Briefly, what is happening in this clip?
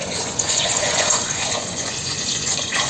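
A stream of water pouring into a stainless steel pot of cubed raw potatoes, splashing over them as the pot fills.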